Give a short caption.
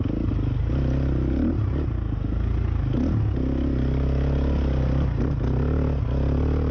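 Dirt bike engine running under load on rocky single track, the revs rising and falling, with occasional clatter.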